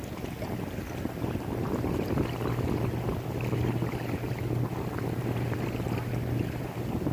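Wind rumbling on the microphone, with a steady low drone underneath that is strongest through the middle.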